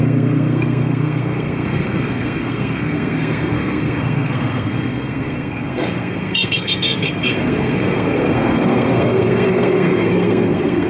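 Road traffic passing close by: a vehicle engine's hum that grows louder and fades again in the second half. About halfway through comes a brief, high metallic rattle.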